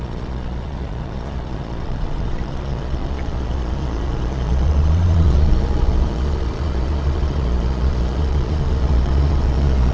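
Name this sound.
engine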